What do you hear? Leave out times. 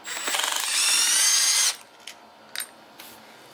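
Milwaukee cordless impact driver backing out a clutch-cover screw on a vintage Honda mini engine.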